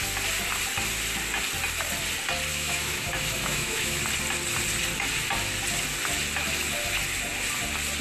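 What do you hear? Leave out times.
Chicken pieces sizzling in butter and oil in a stainless steel frying pan, with a steady hiss, while a wooden spatula stirs them and scrapes and taps the pan in frequent short clicks.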